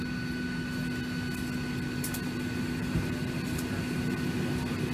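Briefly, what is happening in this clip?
Boeing 737-800 cabin noise on the ground before takeoff.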